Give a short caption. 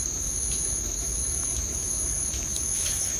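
Insects chirping steadily.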